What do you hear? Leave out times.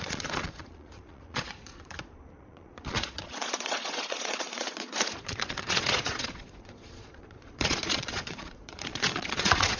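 Plastic produce bags of spinach and kale crinkling in repeated bouts as the leaves are pulled out and dropped into a colander.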